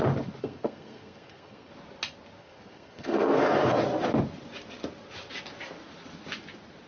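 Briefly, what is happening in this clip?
Handling noise on a tabletop.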